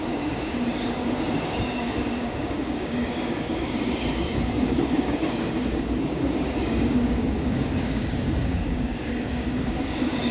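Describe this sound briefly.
Intermodal freight train's cars rolling past close by: a steady rumble and clatter of steel wheels on the rails, with no letup.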